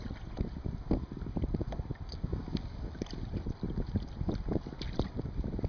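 Wind buffeting the microphone in uneven gusts, over choppy water slapping against a kayak's hull.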